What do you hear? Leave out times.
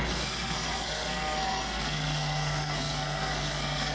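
Massey Harris 744 tractor engine running steadily, driving a circular saw bench by flat belt.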